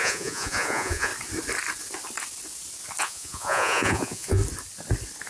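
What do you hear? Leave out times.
Close-up eating sounds from a person eating rice and curry by hand: chewing and wet mouth noises, breathy hissing breaths, and sharp clicks and taps as fingers scrape food off a steel plate.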